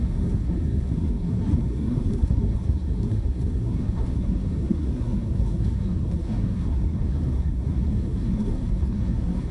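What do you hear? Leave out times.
Steady low rumble inside the cabin of a jet airliner taxiing, its engines running at low taxi thrust, with faint steady whining tones above the rumble.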